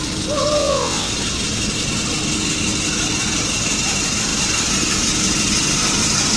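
Miniature railway train approaching along its track with passengers aboard, its running noise growing slowly louder.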